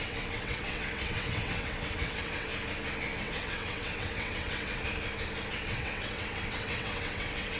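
Diesel engine running steadily at idle, an even mechanical hum that holds level throughout.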